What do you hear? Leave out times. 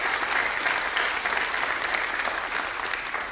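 Congregation applauding.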